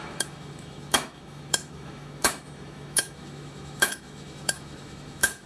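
Hammer blows on a steel drift set in a diesel cylinder head's injector bore, driving out the old copper injector sleeve, which had been leaking and cracked. About nine sharp metallic strikes, roughly two-thirds of a second apart, over a steady low hum.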